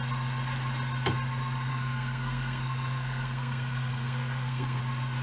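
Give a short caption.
Steady low mechanical hum from the recovery Jeep and its winch as the winch line pulls the flipped CJ7 over by its roll bar.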